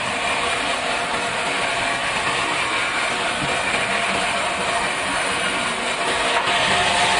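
Sawmill band saw running steadily as an old pine board is fed through the blade and ripped, with a faint click near the end.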